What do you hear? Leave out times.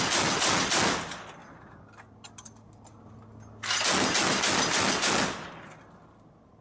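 Mk 38 deck gun's 25 mm M242 Bushmaster chain gun firing on automatic.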